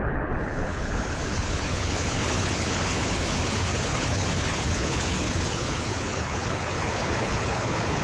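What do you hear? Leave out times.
Loud, steady rush of a mountain stream in high flow, white water pouring over rocks and a small waterfall.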